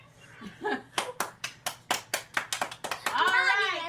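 Hand clapping: about a dozen quick, crisp claps over roughly two seconds, starting about a second in.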